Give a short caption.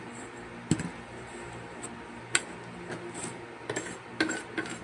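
Scattered sharp clicks and light knocks of a plastic spoon, a metal table knife and small plastic tubs being handled and set down on a placemat.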